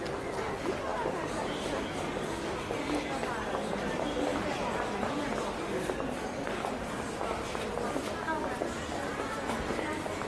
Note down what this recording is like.
binaural walk-through in the covered market of Baluty. Made during a sound workshop organized by the Museum Sztuki of Poland